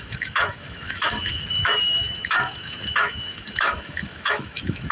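Metal collar tags on a running dog clinking in an even rhythm, about three clinks every two seconds, one per stride, over a faint steady high whine from the electric bike's motor.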